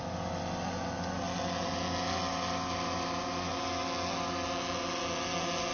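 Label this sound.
drone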